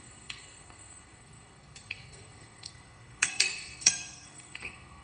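Spoons clinking and scraping against dishes at a meal: scattered light taps, then three loud ringing clinks in quick succession about three seconds in.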